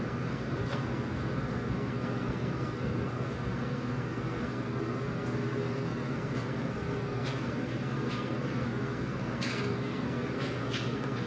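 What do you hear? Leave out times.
A click.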